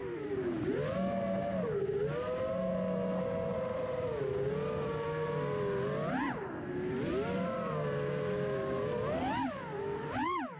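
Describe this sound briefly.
FPV quadcopter's electric motors and propellers whining, the pitch rising and falling with the throttle.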